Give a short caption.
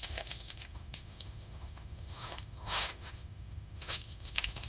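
Clear plastic comic-book bags crinkling and rustling as they are handled.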